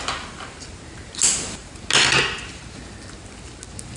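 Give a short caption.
Soft pumpkin-shaped squishy being squeezed and handled over a tray of slime, giving a string of short sticky, crackly squelches and clicks.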